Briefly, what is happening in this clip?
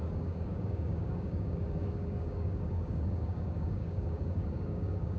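Steady engine and airflow noise of an Airbus A320 airliner on descent, heard inside the cabin from a seat over the wing: a loud, even rumble with no sudden sounds.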